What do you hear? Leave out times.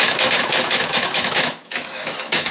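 1970 Olivetti Studio 45 manual portable typewriter being typed on at a quick, steady pace: a dense run of key strikes.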